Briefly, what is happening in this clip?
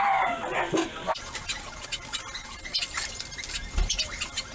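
Scissors snipping through a sheet of paper, with paper rustling.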